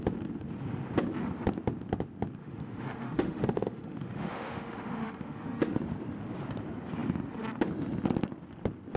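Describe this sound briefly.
DM5250 Star Charger consumer firework going off: a continuous dense crackle and hiss with frequent sharp bangs, often several in quick succession, for the whole of the firing.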